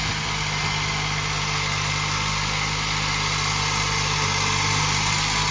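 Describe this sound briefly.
Yanmar YM3110 tractor's diesel engine running steadily, a constant low drone with no change in speed.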